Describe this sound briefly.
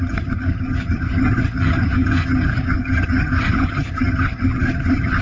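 Wind buffeting the mountain bike's camera microphone, with knobby tyres rolling over a dirt and gravel trail and the bike rattling in frequent sharp clicks.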